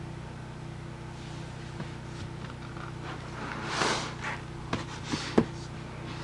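Hardcover sound book handled and turned over: a rustling swish past the middle, then three quick knocks of the board covers against the table, the last the loudest, over a steady low hum.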